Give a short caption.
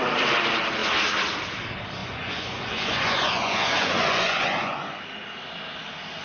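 Radio-controlled scale model jet's turbine whining and rushing as it makes repeated passes. The sound swells and fades with each pass.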